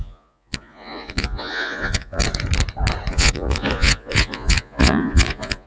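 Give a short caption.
Footsteps going down a staircase: a few scattered steps.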